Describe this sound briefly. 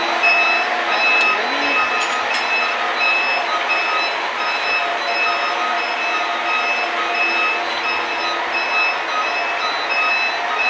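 Steam boiler's low-water alarm beeping in a rapid, steady pulse, which signals that the water is still below its set level. Under it, the electric feed-water pump runs steadily as it fills the boiler.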